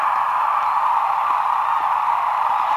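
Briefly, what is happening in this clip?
A huge mixed flock of sandhill cranes and geese calling in flight, countless overlapping calls blending into one dense, steady din.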